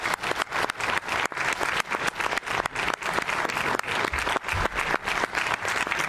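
Audience applauding steadily, dense clapping throughout.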